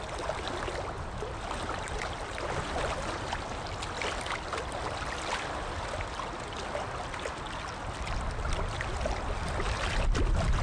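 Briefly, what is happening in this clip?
Small river waves lapping and washing onto the shore in a steady watery wash.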